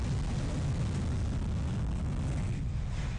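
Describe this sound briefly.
SpaceX Starship's Raptor engines firing their landing burn as the ship comes down into the sea, heard from water level: a loud, deep rumble with hiss that starts abruptly.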